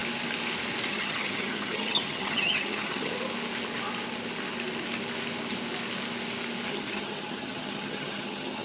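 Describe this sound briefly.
Chicken pieces deep-frying in a pan of hot oil: a steady sizzle.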